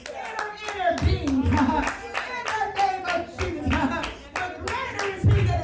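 Hand clapping in a steady praise rhythm, about four claps a second, under a woman's voice carried through a microphone and PA. A heavy low thump comes near the end.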